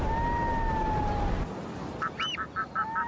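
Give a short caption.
Red-throated divers calling.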